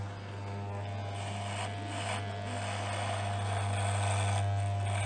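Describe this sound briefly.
Electric hair clippers buzzing steadily while cutting hair close to the scalp. The buzz dips and swells a couple of times as the blade works through the hair.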